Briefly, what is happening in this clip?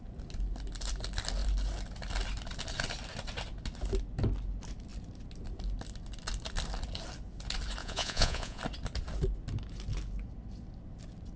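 Foil trading-card packs, NBA Hoops retail, being torn open and their wrappers crinkled, with the cards handled between the hands. This comes as repeated spells of ripping and crinkling.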